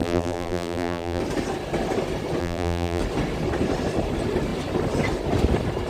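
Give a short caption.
Passenger train running along the track, its steel wheels rumbling steadily on the rails with scattered clacks, heard from aboard the train.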